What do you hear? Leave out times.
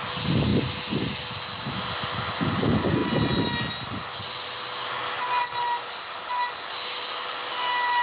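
Compact palm router running at high speed and cutting into a wooden cutout: a steady high-pitched whine over rough cutting noise.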